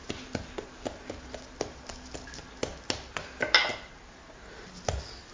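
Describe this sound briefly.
Hands patting and pressing a ball of soft bread dough flat on a granite countertop.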